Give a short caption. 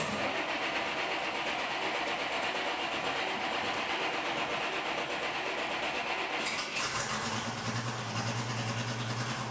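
Small locomotive's engine being started.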